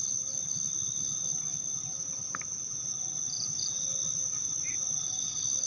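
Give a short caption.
Crickets chirring: a steady high-pitched trill, with a fainter pulsing insect call lower down and a few faint clicks.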